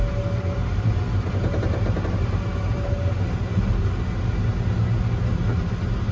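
Miniature ride-on electric train rolling slowly along its track, heard from inside its small cab as a steady low rumble. Short faint tones come and go over it.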